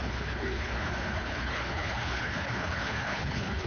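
Steady low rumble of engine and road noise from a tourist road train, heard while riding on it.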